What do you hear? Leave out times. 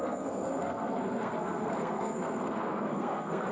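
Jet noise of a B-1B Lancer bomber's four General Electric F101 turbofans in a flypast: a loud, steady roar with a thin high whine.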